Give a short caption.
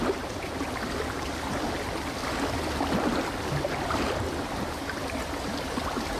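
Steady running and trickling water filling a flooded cave, the water still rising.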